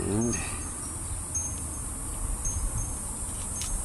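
A steady, high-pitched chorus of insects trilling, over a low background rumble, with a faint click or two about three and a half seconds in.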